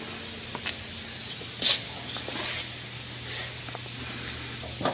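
Workshop background noise: a steady low hum under an even hiss, with a few light clicks and a short hiss about two seconds in.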